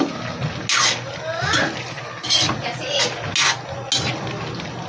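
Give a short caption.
A ladle stirring pork and potatoes in a wok, knocking and scraping against the pan in about seven sharp clatters at irregular intervals.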